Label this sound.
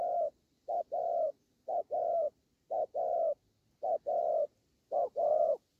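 dove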